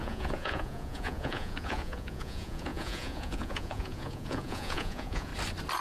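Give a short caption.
Plastic fairing panels of a Honda CBR150R being handled and pressed into place.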